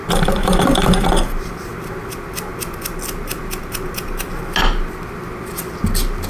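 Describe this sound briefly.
Small clicks, taps and a short rattle of hand tools being handled at a microsoldering bench.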